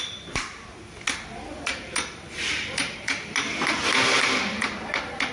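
Hammer tapping on the rear of an electric scooter to seat the aluminium cover back on. About fifteen sharp knocks, spaced out at first, then coming faster, about three a second, in the second half.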